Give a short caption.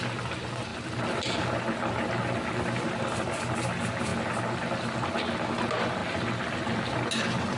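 Pork and chicken adobo boiling steadily in a metal wok, with a metal ladle clinking and scraping against the pan as it stirs. The knocks come now and then.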